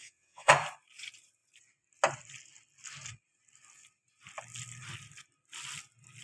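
Hands kneading spiced minced mutton in a glass bowl: soft, wet squishing, with two sharp knocks about a half and two seconds in.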